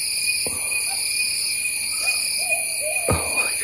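Steady high-pitched insect chorus with a few short, arched calls from an unseen animal and two faint knocks.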